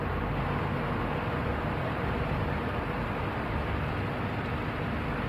Barragem Picote, Portugal - Barragem do Picote, Portugal
Barragem do Picote, Portugal. Mapa Sonoro do rio Douro. Picote power plant. Douro River Sound Map.